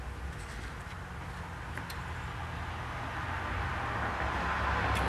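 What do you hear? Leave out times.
A passing road vehicle.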